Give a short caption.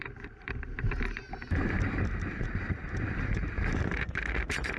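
A small sled sliding and scraping over snow, with a deep rumble, wind noise, and frequent knocks and rattles close to the camera riding on it. The noise changes abruptly several times.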